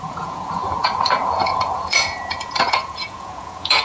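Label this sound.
metal tools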